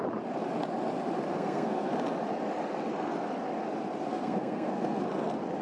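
Small plastic cruiser skateboard's wheels rolling over asphalt: a steady rumble.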